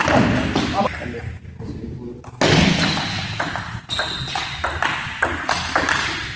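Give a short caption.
Table tennis ball clicking back and forth between paddles and table in several rallies, each cut off by a short pause. The clicks echo in a large hall.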